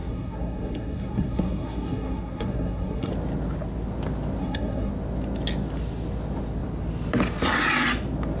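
A plastic dental typodont (model jaw) knocks onto a fibreboard surface and scrapes across it for about half a second, near the end, over a low steady room hum.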